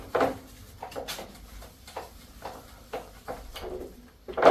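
Whiteboard eraser wiping a drawing off the board in a series of short, irregular rubbing swipes, the loudest near the end.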